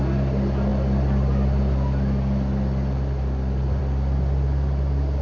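Zoo tram running steadily along a paved path, giving a steady low hum with road noise.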